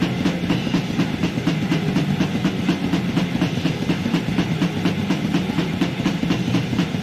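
Instrumental stretch of a death/black metal demo recording: fast, even drumming over distorted electric guitar, with no vocals.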